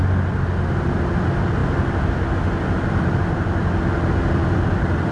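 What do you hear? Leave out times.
Microlight aircraft's engine and propeller droning steadily in cruise flight.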